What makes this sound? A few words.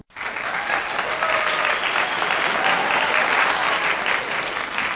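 applause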